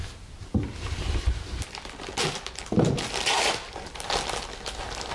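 Clear plastic packaging crinkling as replacement helmet pads are handled, with a few thumps on the table; the loudest thump comes about three seconds in.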